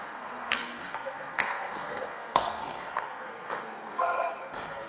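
Table tennis rally: a plastic ball clicking sharply off bats and table, about two hits a second, some with a brief high ring.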